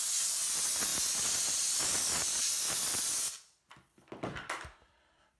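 McCulloch MC1275 steam cleaner's nozzle hissing steadily as it sprays steam onto tile grout, cutting off suddenly about three and a half seconds in. A few light knocks follow.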